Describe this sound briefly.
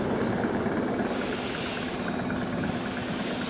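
ER2-series electric commuter train at the platform.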